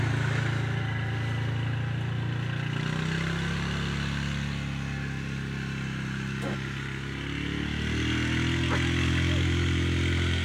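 ATV engine running as it tows a rider on a cart, its pitch rising about three seconds in and again near eight seconds, then dropping back near the end.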